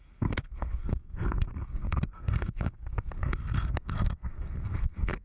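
Action camera being bitten and mouthed by a crocodilian: a rapid run of sharp knocks and clatters against the camera, starting about half a second in, over a heavy low rumble of handling and water noise.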